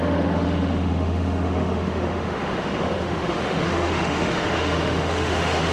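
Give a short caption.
Vehicle engines running in the street.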